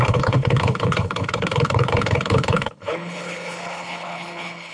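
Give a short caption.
Immersion stick blender mixing vanilla stabilizer into cold process soap batter in a plastic pitcher.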